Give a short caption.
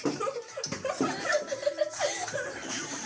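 Several children laughing hard.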